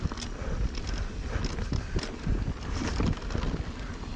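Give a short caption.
Ibis Ripmo full-suspension mountain bike ridden fast down a rocky dirt trail: a steady low rumble from the tyres and wind on the microphone, with frequent clicks and rattles from the bike over rocks and roots.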